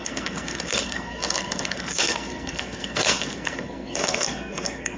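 Clear plastic tube of gumballs being handled, its plastic clicking and cracking sharply three times with smaller clicks in between.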